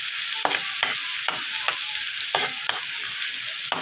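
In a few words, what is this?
frying food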